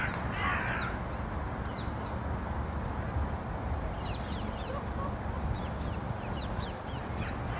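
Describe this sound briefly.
Crows cawing a few times.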